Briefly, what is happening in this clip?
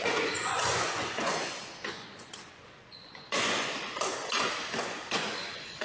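Ball hockey play in a gym: irregular sharp clacks and thuds of sticks striking the ball and the hardwood floor, each echoing in the large hall, with players' voices in between.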